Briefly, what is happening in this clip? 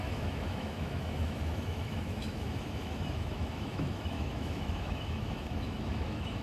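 Passenger train rolling slowly through the station, heard from aboard.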